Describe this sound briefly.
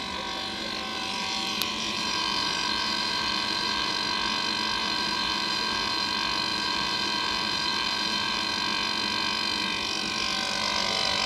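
Home-built helium compressor for a Gifford-McMahon cryocooler running steadily, built around a hermetic refrigeration compressor.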